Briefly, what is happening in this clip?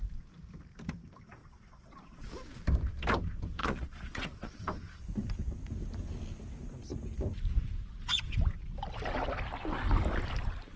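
Canoe paddle strokes in lake water.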